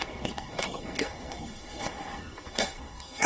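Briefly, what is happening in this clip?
Tarot cards being handled: a run of soft clicks and flicks as cards are shuffled and drawn from the deck.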